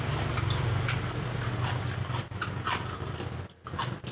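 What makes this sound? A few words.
vehicle engine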